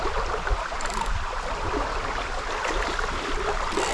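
Shallow river water running steadily.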